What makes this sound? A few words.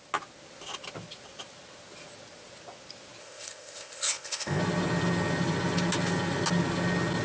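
metal strips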